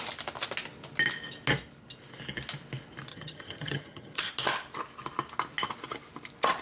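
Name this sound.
plastic wrapper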